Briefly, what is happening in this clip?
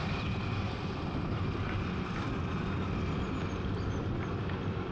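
Steady rumble of road and wind noise from a moving vehicle. Birds call over it.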